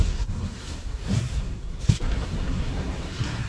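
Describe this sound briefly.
Hay bales thudding down and hay rustling as bales are thrown from a stack into a cattle manger.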